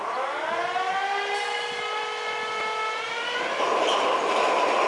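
BB 67400-class diesel locomotive engine starting up: a whine that rises in pitch for about a second and a half, then holds steady. About four seconds in it gives way to a louder, rougher running sound as the engine catches.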